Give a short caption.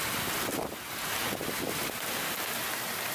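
Heavy rain falling steadily in a severe thunderstorm: a dense, even hiss with scattered drips and taps.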